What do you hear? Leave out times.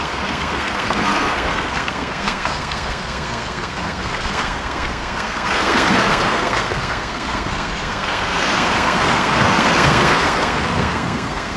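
Small sea waves washing against a rocky shore.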